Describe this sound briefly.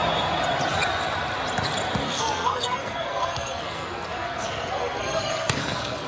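Volleyball rally in a large, echoing hall: the ball smacked by hands and arms several times, with a quick run of short shoe squeaks on the court late on, over a constant babble of players and spectators.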